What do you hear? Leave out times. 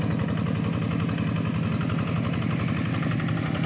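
Two-wheel walk-behind hand tractor's single-cylinder diesel engine running steadily with a fast, even chugging beat while it works through a flooded rice paddy, levelling the mud.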